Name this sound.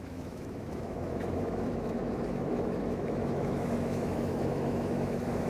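boat thruster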